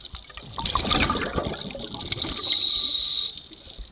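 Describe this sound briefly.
Scuba diver breathing underwater through a regulator.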